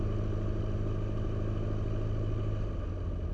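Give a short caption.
Socata TB9 Tampico's four-cylinder Lycoming piston engine and propeller running at taxi power, heard from inside the cockpit.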